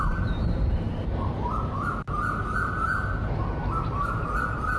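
A bird calling over and over, each call a short high note that slides downward, over a steady low rumble.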